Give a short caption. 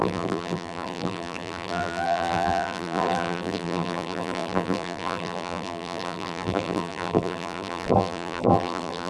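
Water pouring and trickling steadily.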